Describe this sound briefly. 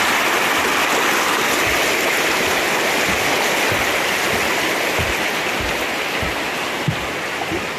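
Forest stream running over rocks, a steady rushing of water.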